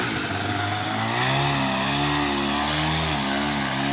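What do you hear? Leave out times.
Small paramotor engine driving its propeller on the ground, running unevenly with revs rising and falling.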